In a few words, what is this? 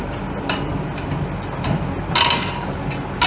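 excavator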